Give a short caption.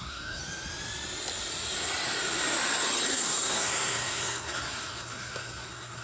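Traxxas Slash 2WD RC truck's brushed Titan 12-turn motor and drivetrain whining as it accelerates on a 2S LiPo, the whine rising in pitch.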